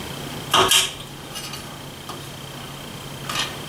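Small metal hand tools clinking against the aluminum laser head and column: two sharp clinks about a second in and a fainter one near the end, as the head's mounting screws are tightened with an Allen wrench.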